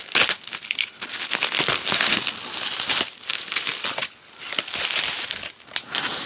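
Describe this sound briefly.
Crinkly packaging being crumpled and torn open by hand.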